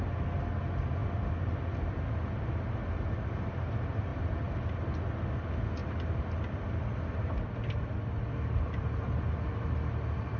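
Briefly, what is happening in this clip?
Diesel engine of a tractor-trailer truck running steadily at low speed, heard from inside the cab as a constant low drone.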